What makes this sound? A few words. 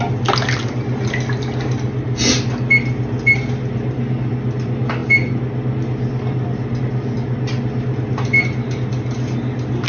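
stirring spoon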